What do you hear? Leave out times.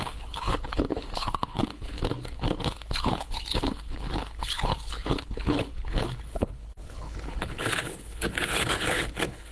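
Close-miked crunching of shaved ice being bitten and chewed, a dense run of crisp crunches throughout, with a metal spoon scraping through the ice in a glass tray.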